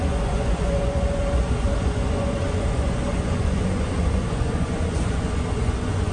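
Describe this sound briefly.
Bombardier Innovia APM 100 automated people mover running, heard from inside the car.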